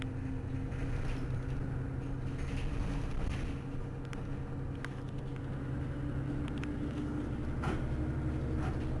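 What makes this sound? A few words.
bus engine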